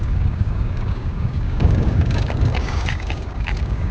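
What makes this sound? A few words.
wind noise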